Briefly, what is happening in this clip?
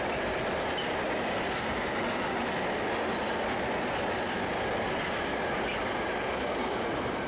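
Intermodal freight train's container wagons rolling past at close range: a loud, steady rumble with a quick clatter of wheels over the rails and a faint high wheel squeal.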